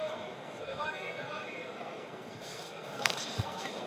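Fight-arena ambience with faint shouting voices from the crowd or corners. About three seconds in comes a single sharp smack, a kick landing on a leg, followed by a short low thud.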